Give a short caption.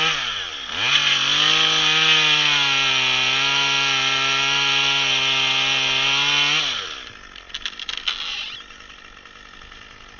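Top-handle two-stroke chainsaw cutting into eucalyptus wood at high revs, its pitch sagging and recovering under load as the chain bites.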